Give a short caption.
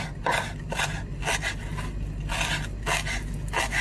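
Chef's knife chopping fresh dill on a wooden cutting board.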